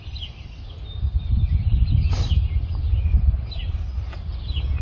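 Outdoor background: a low rumble, loudest in the middle, with a bird giving a few short falling chirps and one sharp click about halfway through.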